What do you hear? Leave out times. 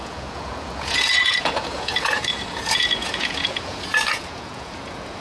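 Ice cubes clinking and rattling as they are tipped out of a stainless-steel insulated tumbler into a bowl of grapes.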